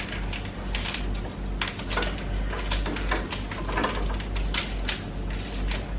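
Irregular light clicks and knocks of small hard objects being handled and set down, over a steady low hum.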